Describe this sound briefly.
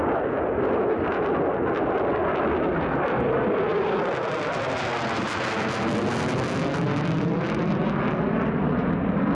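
Jet fighter's engines roaring loudly in flight.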